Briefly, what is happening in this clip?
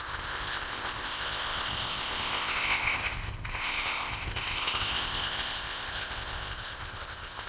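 Toy-grade eight-wheel RC car's small electric motor and gearbox whirring as it drives over gravelly dirt.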